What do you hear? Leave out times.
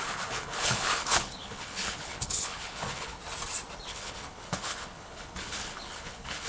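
Packaging being handled: a polystyrene foam lid lifted out of a cardboard box, with scattered faint rustles and scrapes of foam, cardboard and plastic wrap.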